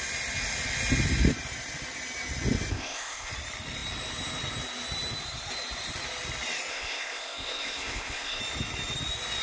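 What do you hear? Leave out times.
Chainsaw running as it cuts into a tree branch, its high whine rising and falling in pitch with the load.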